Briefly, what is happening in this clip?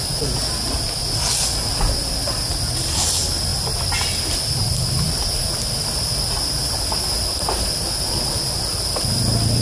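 Insects calling in a steady, unbroken high-pitched drone.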